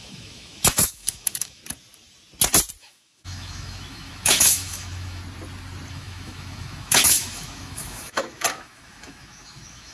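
Pneumatic brad nailer firing nails into pressure-treated wood framing: a series of sharp pops every second or two, several in quick pairs.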